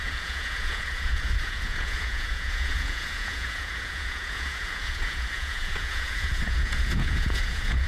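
Whitewater rushing steadily around a kayak surfing a river wave, with heavy low rumble on the microphone. Louder splashes come about six and a half to seven and a half seconds in as the bow drops into the foam.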